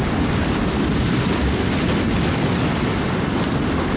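Steady low rushing of ocean surf and wind, even and unbroken with no tune or clear single events.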